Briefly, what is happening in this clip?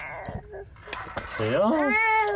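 A toddler's high-pitched vocal sounds.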